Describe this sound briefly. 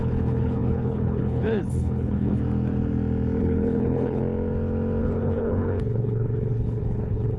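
Yamaha MT motorcycle engine running under way at road speed, with wind rush.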